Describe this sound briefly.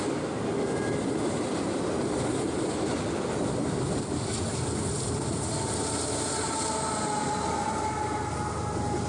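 Double-stack intermodal well cars of a freight train rolling past, with a steady loud rumble and clatter of steel wheels on the rail joints.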